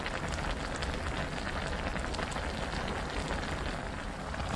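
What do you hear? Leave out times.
Pot of budae-jjigae (Korean spicy sausage stew) boiling: a steady, dense crackle of popping bubbles.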